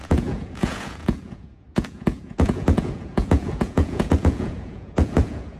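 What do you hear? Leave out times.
A 200-shot firework cake firing in rapid succession: a long stream of sharp reports from shells launching and bursting.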